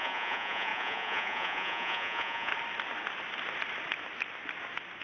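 Spectators applauding a springboard dive. The applause fades and thins out to scattered single claps near the end.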